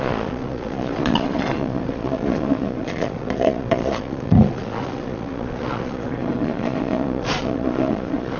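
Kitchen handling clatter: light clinks and knocks of utensils and dishes, with one louder thump about four and a half seconds in, over a steady low hum.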